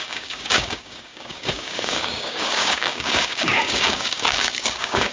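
Nylon fabric and straps of a First Spear Siege plate carrier rustling and scraping irregularly as it is pulled on and strapped up, with one sharper rasp about four and a half seconds in.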